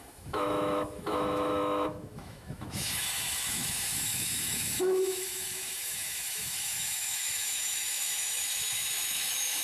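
Steam locomotive whistle sounding two short blasts, then a loud, steady hiss of steam blowing off from the locomotive.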